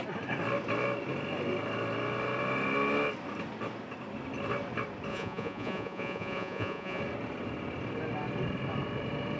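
Tuk-tuk's small engine revving as it pulls away, its pitch climbing, then dropping back sharply about three seconds in and climbing again as it drives on.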